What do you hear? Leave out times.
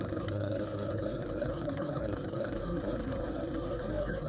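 Ural sidecar motorcycle's flat-twin engine running steadily at road speed, with wind and road noise.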